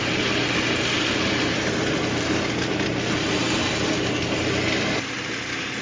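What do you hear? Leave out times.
Thin slices of beef sizzling and frying in a hot pan.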